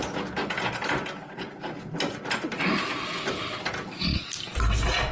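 Ratchet wrench clicking in short irregular runs while a nut is worked on, with a louder metal clunk about four and a half seconds in.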